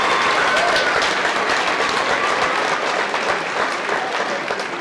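Large crowd applauding, with a few voices calling out in the first second. The clapping thins out near the end.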